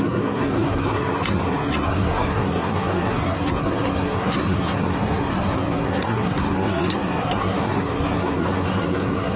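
Someone chewing food, with irregular small mouth clicks and smacks over a steady background hiss.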